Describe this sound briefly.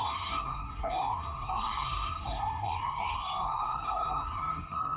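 Police car sirens.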